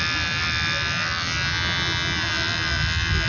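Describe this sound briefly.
Xiaomi Mi cordless beard trimmer running with a steady high-pitched buzz as it is moved over the cheek, cutting stubble.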